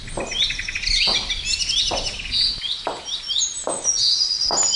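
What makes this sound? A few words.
background music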